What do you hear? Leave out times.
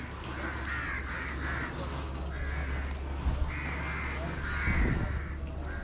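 A chorus of many birds calling from the trees, short harsh calls repeated over and over with higher chirps among them.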